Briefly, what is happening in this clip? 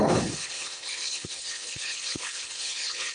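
Tomatoes and green chillies sizzling in hot ghee in an aluminium pot, stirred with a wooden spoon.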